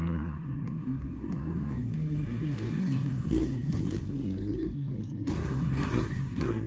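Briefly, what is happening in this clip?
Motocross bikes running on a dirt track, engines revving up and down as riders accelerate and back off.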